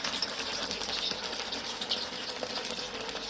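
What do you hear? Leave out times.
Hot oil in a kadhai sizzling and crackling vigorously as a water-dipped bread roll is slid in to deep-fry.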